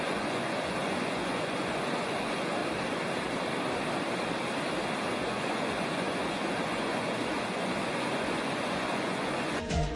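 Rushing water of Big Creek, a mountain stream, giving a steady, even wash of sound.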